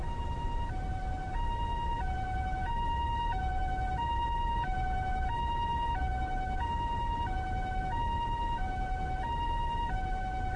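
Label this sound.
ambulance siren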